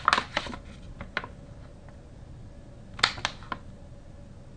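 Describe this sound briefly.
A sealed plastic pouch being handled on a wooden table.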